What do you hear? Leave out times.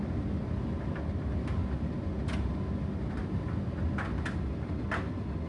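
Indesit IDC8T3 condenser tumble dryer running with its door open: a steady motor and drum rumble with a low hum as the clothes tumble.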